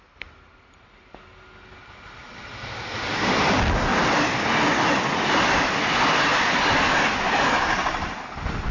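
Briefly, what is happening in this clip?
Trenitalia E.464 electric locomotive hauling a regional train through the station: a rumble that builds as it approaches.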